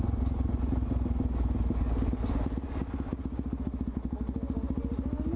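Suzuki DR-Z400SM supermoto's single-cylinder four-stroke engine heard from the rider's seat, running as the bike rolls along the street, then turning to an even, rapid pulsing from about two seconds in as the bike slows and pulls up to the curb.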